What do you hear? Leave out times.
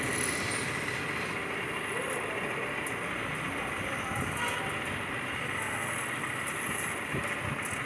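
Wood lathe running while a hand-held turning tool cuts a spinning wooden spindle: a steady noise with a faint steady high whine.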